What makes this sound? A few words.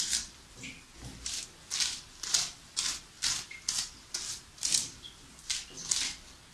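hairbrush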